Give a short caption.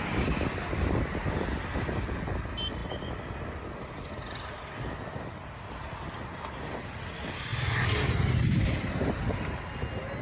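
Busy road traffic: motorcycles, scooters and cars passing with a steady engine and tyre noise.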